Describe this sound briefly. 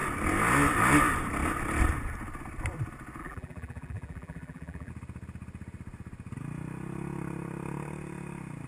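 Honda dirt bike's engine running on a trail ride, revving up and down with the throttle.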